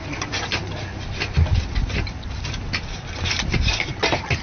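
Eggs being cracked into a small bowl: scattered light clicks and taps of shell on the bowl's rim.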